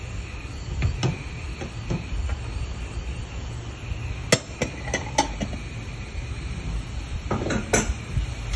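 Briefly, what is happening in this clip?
Chopped meat and onion sizzling in a non-stick frying pan over a gas flame, stirred with a wooden spatula. Frequent sharp knocks and scrapes come from the spatula against the pan.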